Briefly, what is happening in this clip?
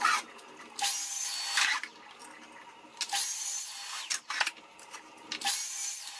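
A sliding mitre saw's motor spins up with a high whine, runs through a crosscut in an ash board, and winds down.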